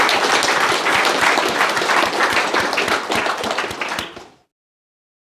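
Audience applauding, a dense patter of many hands clapping that fades away and stops about four and a half seconds in.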